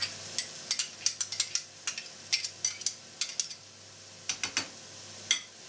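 Grated beet and carrot frying quietly in a pan. Over it comes a run of sharp clicks and crackles as a spoon scrapes tomato paste out of a glass jar into the pan. The clicks come thick for about four seconds, then only a few near the end.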